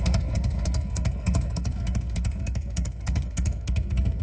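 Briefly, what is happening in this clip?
Harley-Davidson Softail Bad Boy's V-twin engine idling, with a steady, rapid beat of exhaust pulses.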